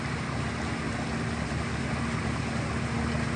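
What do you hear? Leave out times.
Steady low engine hum mixed with rushing water: a sand-pumping rig driving a sand-and-water slurry out through its discharge pipe.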